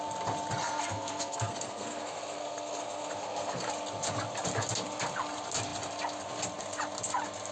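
Broiler chickens cheeping and clucking while they peck feed pellets from a trough, with sharp pecking clicks scattered through and a steady hum underneath.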